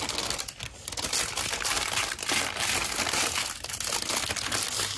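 Clear plastic packaging bags crinkling and rustling as the bagged plastic parts of a toy playset are grabbed and pulled about. The sound is a dense crackle that starts abruptly just after the beginning and goes on.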